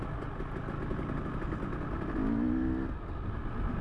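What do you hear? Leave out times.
Trail motorcycle being ridden, its engine running continuously, with the engine note swelling several times as the throttle is opened and eased.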